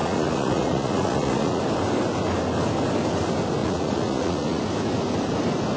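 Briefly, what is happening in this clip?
Steady rushing wind and road noise from a vehicle driving through a road tunnel, with no clear engine note.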